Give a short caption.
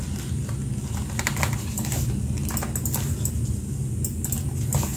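Leather glove lace being threaded and drawn through the web holes of a baseball glove: irregular small scratches, rustles and clicks of leather handling. A steady low hum runs underneath.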